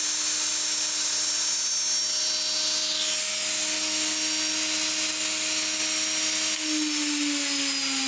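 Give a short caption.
Welling washing-machine universal motor running on the bench, turning anticlockwise: a steady whine over the hiss of its carbon brushes on the commutator.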